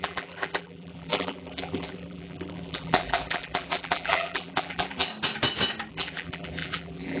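Hand hammer striking a steel punch and a splined shaft to drive them into a housing on a truck engine block: sharp metal-on-metal taps with a ringing tail. They come sparse at first, then quick and rapid from about halfway through. Near the end the taps give way to a steady hiss with a thin high tone.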